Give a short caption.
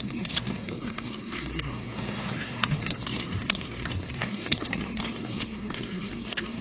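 Eggs frying in oil in a wok: a steady sizzle full of constant small spitting crackles.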